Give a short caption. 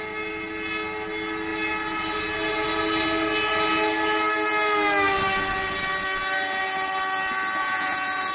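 CC 203 diesel-electric locomotive sounding a long multi-note horn as it approaches.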